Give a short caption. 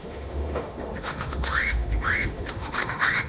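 Pencil graphite scratching in quick, light back-and-forth strokes over the button contact pads of a TV remote's circuit board, shading them to restore buttons that no longer respond. A few short rising chirps come through alongside.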